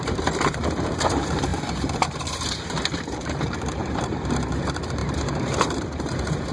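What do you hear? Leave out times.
Heard from inside the cab of an off-road vehicle driving over a rough sandy track: a steady engine drone that climbs a little in pitch in the later part, under constant rattling, clicking and knocking as the vehicle jolts over the ground.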